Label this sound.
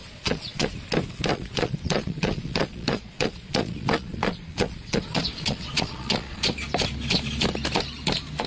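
mortar and pestle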